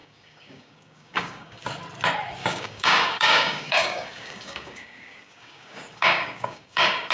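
A serving spoon knocking and scraping against a plate and a cooking pot while rice is served, with short knocks in two quick runs, each with a brief ring.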